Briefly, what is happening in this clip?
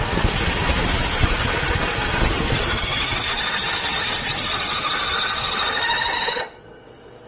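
A drill press drives a cheap carbide-tipped masonry bit under heavy down-pressure into a hardened steel knife tang.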